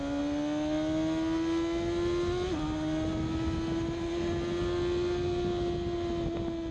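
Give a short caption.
A high-revving engine accelerating.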